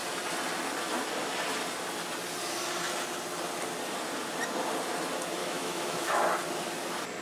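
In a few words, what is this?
vacuum cleaner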